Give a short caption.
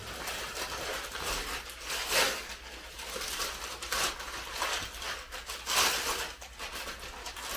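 Christmas wrapping paper rustling and crinkling as a gift is unwrapped by hand, with a few louder bursts of the paper being pulled and torn.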